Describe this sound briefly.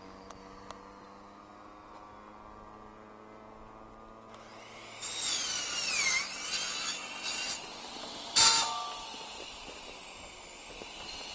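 DLE 20 single-cylinder two-stroke petrol engine of a radio-controlled model plane in flight, a buzzing drone.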